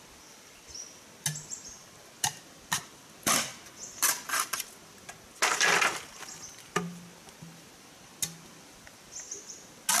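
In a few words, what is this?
bamboo sawing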